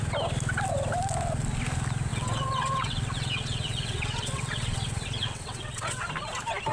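Young free-range native chickens foraging, with scattered high peeps and a few soft clucks over a steady low hum.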